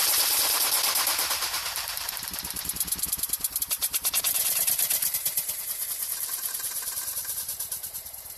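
Slowed-down sound of air-rifle pellet hits on cups of water and the splash, stretched into a choppy, rattling stutter. It starts suddenly and loud, and a second loud stretch comes about three and a half seconds in before it fades.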